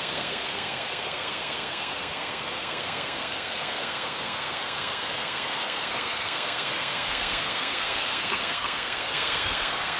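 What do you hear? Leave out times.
Waterfall cascading down a steep rock face, a steady, unbroken rushing of falling water.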